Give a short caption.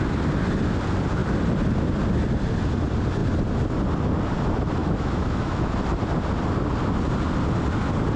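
Steady rushing road noise of a car driving along a highway: tyre rumble mixed with wind buffeting the microphone.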